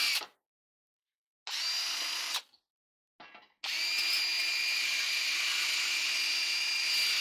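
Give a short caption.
Cordless drill with a wire wheel spinning against a clothes dryer panel, scrubbing off old door felt and rubbery glue.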